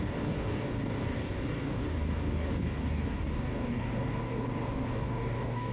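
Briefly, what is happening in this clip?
Yamaha XT1200Z Super Ténéré's parallel-twin engine running at a steady cruise, its note dipping and rising gently, under a rushing wind noise.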